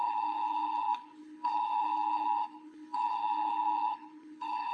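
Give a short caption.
Smartphone emergency alert tone (RO-Alert wireless emergency alert).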